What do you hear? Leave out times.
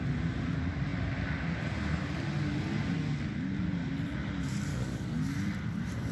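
Dirt bike engine revving up and down over and over.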